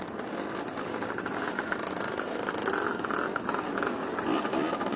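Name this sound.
motorcycle engine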